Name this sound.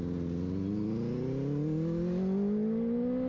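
motorcycle engine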